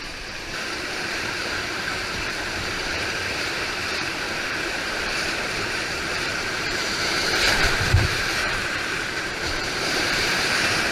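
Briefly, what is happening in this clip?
Whitewater rapids at high flow (16.5 cumecs) rushing steadily around a kayak.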